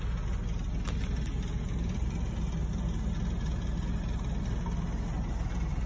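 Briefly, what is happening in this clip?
Strong blizzard wind blowing hard on the microphone, a deep steady rush.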